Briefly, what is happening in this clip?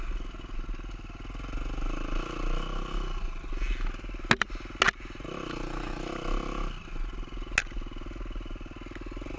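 KTM SX-F four-stroke dirt bike engine revving up and down, rising and falling with the throttle. A few sharp knocks come through it.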